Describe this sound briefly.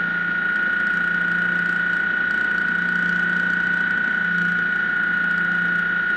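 BMW R1150GS boxer-twin engine running loudly and steadily while the motorcycle is ridden, with a constant high whine over the engine note.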